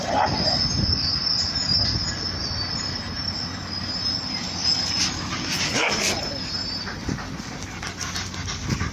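Manchester terriers panting to cool down in the heat, with a thin steady high hum and two brief sharp sounds, the louder one about five and a half seconds in.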